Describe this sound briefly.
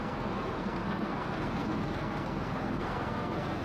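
Ride-on miniature train running along its track: a steady rumble and rattle of the wheels and open wooden passenger cars.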